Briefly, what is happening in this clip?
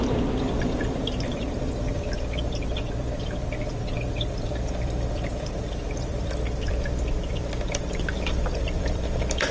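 Homemade fog tornado machine running with a steady whooshing hum.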